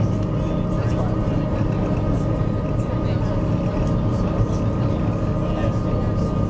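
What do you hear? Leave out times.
Steady low drone of the SeaBus passenger ferry's engines under way, with a thin steady whine running through it.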